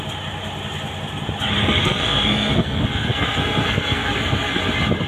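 Small boat's engine running under way, a steady rumble that grows louder and rougher about one and a half seconds in.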